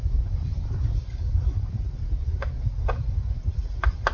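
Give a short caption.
Irregular light clicks of a long Phillips screwdriver working loose the machine screws that hold the head on a Minn Kota Terrova trolling motor, over a steady low rumble.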